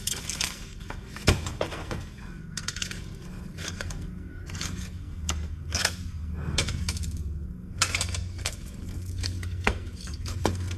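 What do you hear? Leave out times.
Pliers and small metal parts clinking and clattering irregularly on a stainless steel workbench while wiring is worked off a circuit board, over a steady low hum.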